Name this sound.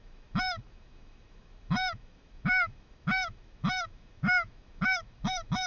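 goose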